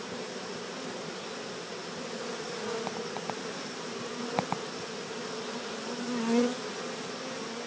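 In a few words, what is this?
bees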